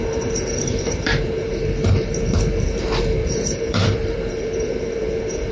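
Soft, scattered taps and clicks from hands fluffing and picking at faux fur glued onto a sweater, the loudest about three and a half seconds in, over a faint steady hum.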